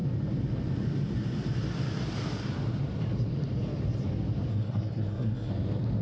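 Great Orme Tramway's cable-hauled tramcar running on its rails, heard from on board: a steady low rumble, with a brief hissing swell about one and a half to two and a half seconds in.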